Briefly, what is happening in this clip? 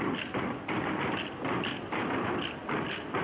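Many dancers beating out a fast, even rhythm in unison with hand claps and slaps on their bodies.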